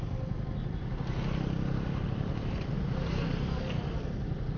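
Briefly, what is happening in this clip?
Motorcycle running steadily while being ridden, a continuous low engine and road rumble.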